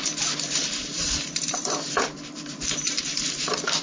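Paracord being pulled through a metal collar ring: soft rustling of the cord with light, irregular clinks of the metal hardware.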